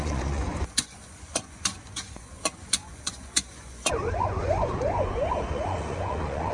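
A steady low rumble. Partway through it drops away, and a metal spatula strikes and scrapes an iron wok in sharp clicks, about three a second. The rumble then returns with a siren wailing up and down rapidly and repeatedly.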